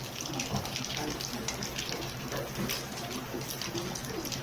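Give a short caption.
Stir-fried pork cartilage and rice sizzling in a foil-lined pan on a tabletop burner: a steady hiss full of small crackles. Light clicks of chopsticks work through the food.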